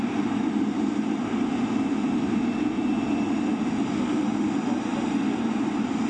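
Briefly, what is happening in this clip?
Jet engines of a Boeing 777-300ER airliner running steadily as it taxis past: an even, loud rushing hum with faint high whining tones above it.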